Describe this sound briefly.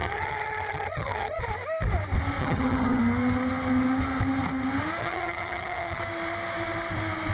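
Small model jet boat's motor whining under throttle, its pitch climbing, dipping and climbing again.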